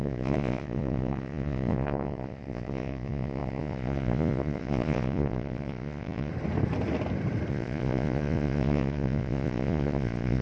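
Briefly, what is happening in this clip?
Wind buffeting the microphone on a moving motorbike, rushing and gusting unevenly, with the ride's vehicle noise underneath.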